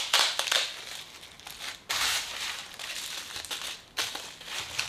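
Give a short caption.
Wrapping being crinkled and pulled open by hand to unwrap a packaged cosmetic item, in irregular rustling bursts.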